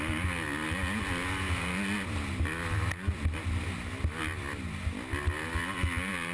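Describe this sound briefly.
Dirt bike engine revving hard, its pitch climbing again and again through the gears.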